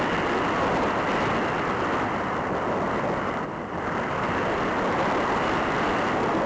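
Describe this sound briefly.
Steady loud rush of wind over an onboard camera on a powered glider in flight, with no clear motor tone above it.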